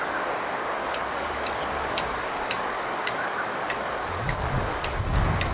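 Sharp, short ticks repeating about twice a second over a steady hiss, with a low rumble coming in about four seconds in.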